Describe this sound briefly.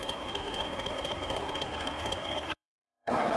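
Diesel locomotive engine idling steadily.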